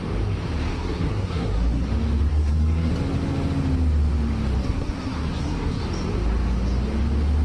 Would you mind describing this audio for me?
Sound effects > Vehicles
I recorded the engine and transmission sounds when riding the Mississauga Transit/MiWay buses. This is a recording of a 2005 New Flyer D40LF transit bus, equipped with a Cummins ISL I6 diesel engine and Voith D864.3E 4-speed automatic transmission. This bus was retired from service in 2023.